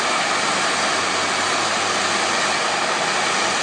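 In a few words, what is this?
vibroseis truck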